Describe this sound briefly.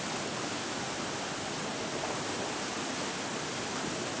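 Steady roar of rushing water in the River Devon's gorge at Rumbling Bridge.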